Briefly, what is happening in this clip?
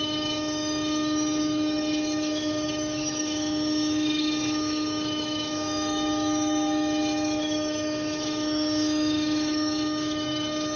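CNC router spindle running at 18,000 rpm with a steady high whine while it mills a wooden workpiece on the rotary axis.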